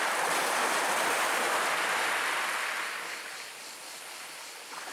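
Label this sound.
sea waves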